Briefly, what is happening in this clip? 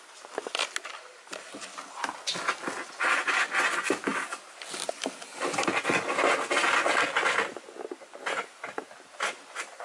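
A British Shorthair kitten playing with a power cord on a hard floor: a run of light clicks and taps from the plug and its claws.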